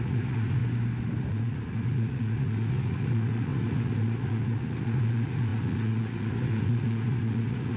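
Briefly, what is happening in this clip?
New Holland combine harvester running while threshing wheat: a steady, loud engine and machinery drone with a low hum.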